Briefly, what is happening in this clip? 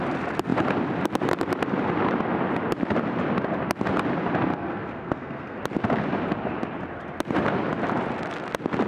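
Festive fireworks display: a dense, continuous barrage of bangs and crackling from many shells going off together.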